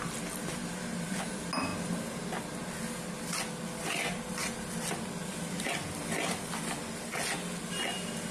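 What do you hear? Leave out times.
Steel ladle stirring gram flour and rice flour with water in a plastic bowl, mixing boondi batter: irregular clicks and scrapes as it knocks against the bowl.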